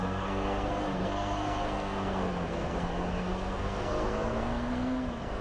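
Sport motorcycle engine running under way, heard from the rider's helmet camera over wind rush. The engine note holds fairly steady, climbs from about three and a half seconds in, and dips briefly near the end.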